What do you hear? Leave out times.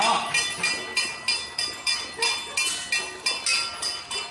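Dogs eating and lapping milk from stainless-steel bowls.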